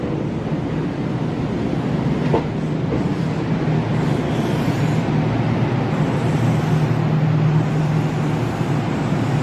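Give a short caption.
Kintetsu electric express train arriving at the platform. It gets louder as it pulls in.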